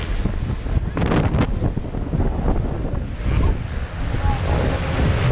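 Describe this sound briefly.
Storm wind buffeting the microphone: a loud, gusty rumble that rises and falls unevenly.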